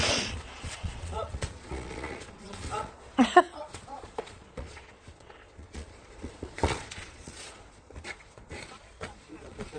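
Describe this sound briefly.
A large boxed couch in cardboard and plastic wrap being handled and tipped upright: scattered knocks and rustles, with faint voices.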